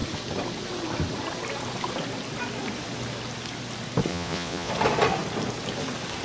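Food sizzling in hot oil: a steady crackling hiss with scattered small clicks and a brief louder clatter about five seconds in.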